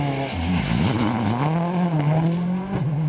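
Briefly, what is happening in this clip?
Ford Focus rally car's engine revving hard as it passes.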